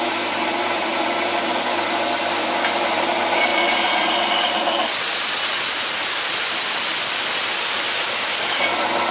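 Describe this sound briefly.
Gekon Mikro belt grinder running with a steady motor hum as a metal workpiece is ground against the open, unsupported stretch of its abrasive belt.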